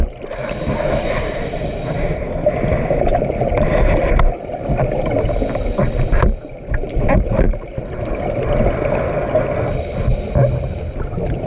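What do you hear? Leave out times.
Underwater sound through a camera housing: a scuba diver breathing on a regulator.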